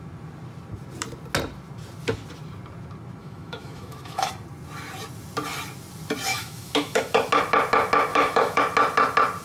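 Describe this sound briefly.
Kitchen utensil sounds while fried rice ingredients go into the frying pan: scattered taps and clinks.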